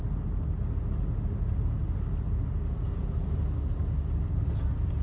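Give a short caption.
Volvo D10A-285 diesel engine of a Volvo Super Olympian double-decker bus running under way, a steady low drone heard inside the cabin.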